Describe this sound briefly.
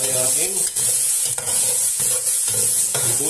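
Onions, tomatoes and garlic sizzling as they sauté in oil in a pot, with a spoon stirring and scraping through them against the pan.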